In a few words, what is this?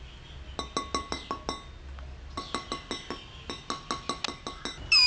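parakeet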